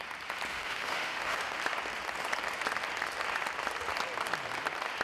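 Audience applauding, swelling in over the first half second and then holding steady.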